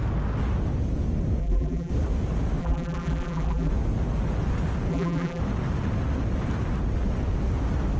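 Wind rushing over the microphone of a camera riding on a moving motorcycle: a steady, loud rumble and hiss with no distinct engine note, swelling briefly near the start and again near the end.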